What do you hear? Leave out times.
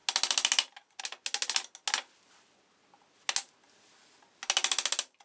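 Hand chisel paring the square tenon of an oak table stand: many short scraping strokes in irregular runs, some drawn out longer.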